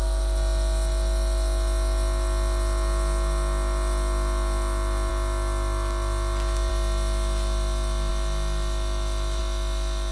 Courcelles, Belgique - Electromagnetic recording - Power station
Electromagnetic recording during a walk below a 70 kv electric line.
Courcelles, Belgium, 3 June 2018